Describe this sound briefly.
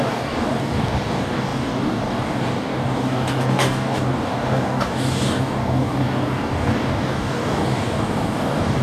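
A steady low mechanical hum over background noise.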